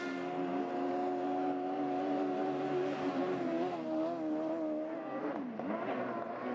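Racing powerboat's outboard engine running at high revs. The pitch wavers a few times, then dips and climbs again about five and a half seconds in as the boat rounds a turn buoy.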